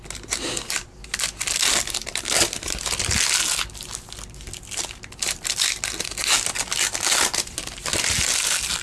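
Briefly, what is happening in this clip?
Foil trading-card pack wrappers crinkling and tearing as packs are ripped open and handled, in repeated bursts of sharp crackle with short pauses between.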